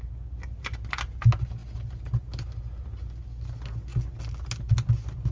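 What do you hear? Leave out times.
Small sheet of origami paper being folded and creased by hand.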